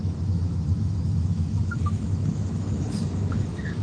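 Steady low rumble inside a car's cabin, the car held up in a traffic jam.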